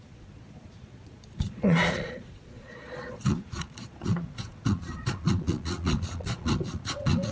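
A crankshaft oil seal being seated into a two-stroke brush cutter crankcase with a driver sleeve: one louder thump about one and a half seconds in, then a quick run of light sharp taps and clicks several times a second.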